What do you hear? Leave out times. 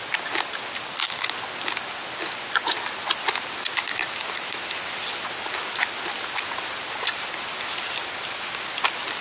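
Close-up crunching and chewing of crispy deep-fried water snake.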